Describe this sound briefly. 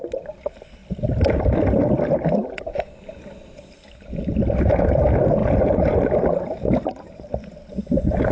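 Scuba regulator exhaust bubbles heard underwater.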